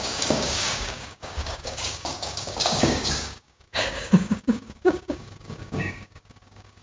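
A small dog breathing hard and snorting in quick bursts. After a short gap, a few short high whines follow.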